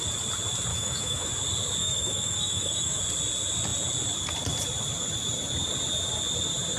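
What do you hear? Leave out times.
Steady, high-pitched insect chorus ringing without a break.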